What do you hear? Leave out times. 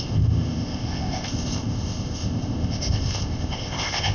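Graphite pencil scratching across paper in short sketching strokes, faint.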